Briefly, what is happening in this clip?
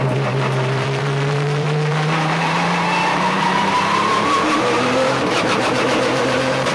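Porsche 911 GT3 Cup car's flat-six engine heard from inside the cabin under hard driving.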